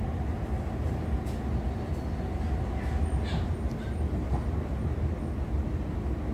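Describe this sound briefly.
Steady low rumble of a passenger train running along the line, heard from inside the carriage.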